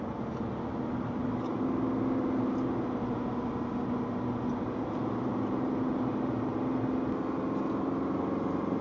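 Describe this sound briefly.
Vehicle engine running steadily as heard from inside the cabin while driving, its note rising and easing a few times as the throttle changes.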